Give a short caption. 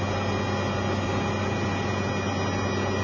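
Helicopter in flight, heard from inside the cabin: a constant low drone with steady higher whining tones on top.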